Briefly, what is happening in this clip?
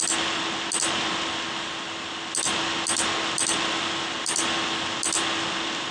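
Computer mouse button clicks: about nine short, sharp clicks spaced unevenly, several of them close pairs, over a faint steady electrical hum.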